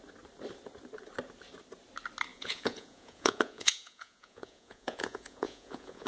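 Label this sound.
cardboard box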